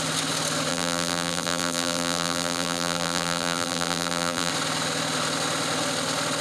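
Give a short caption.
A Rico RI6060 wood chipper's 6.5 hp engine runs steadily while small branches are fed into its hopper.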